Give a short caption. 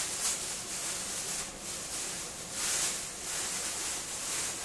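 Chicken and chopped tomatillo sauce sizzling in a pot on the stove: a steady hiss that swells and fades in waves.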